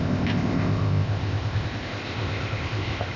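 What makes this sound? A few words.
car engine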